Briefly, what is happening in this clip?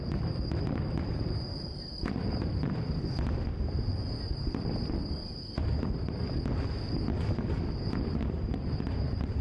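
Fireworks finale: aerial shells bursting in a dense, continuous barrage of booms and crackles.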